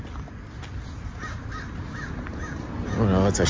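A crow cawing: a quick run of about five short caws around the middle, over a steady low background rumble. A person's voice starts near the end and is the loudest sound.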